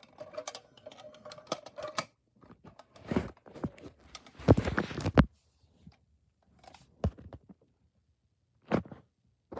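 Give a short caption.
Toy farm wagons and tractors being handled and turned over: scattered light clicks and rattles, with a faint on-and-off tone through the first two-thirds.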